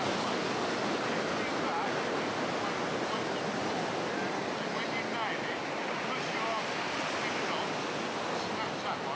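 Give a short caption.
Surf breaking and washing up a sand beach: a continuous rushing wash that swells and eases as the waves come in.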